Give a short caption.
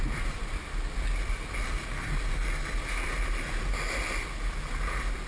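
Snowboard sliding and scraping over hard-packed, tracked snow on a steady downhill run, the hiss swelling and easing with each turn.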